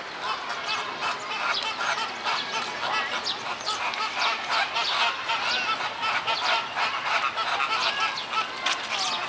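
A flock of American flamingos honking, many short calls overlapping without a break, busier from about four seconds in.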